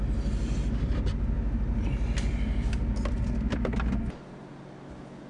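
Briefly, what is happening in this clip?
Loud steady low mechanical hum with scattered clinks and rattles of things being handled.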